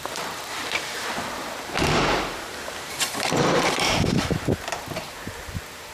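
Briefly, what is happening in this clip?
Crew-cab pickup truck doors being worked by hand: a few light clicks.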